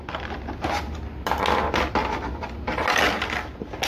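Clear plastic blister tray and a small plastic bag crinkling and clicking as they are handled, in two louder stretches, with a sharp click near the end.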